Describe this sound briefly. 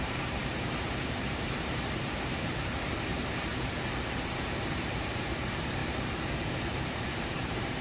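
Diesel locomotive's engine running steadily: an even low hum with a constant hiss over it.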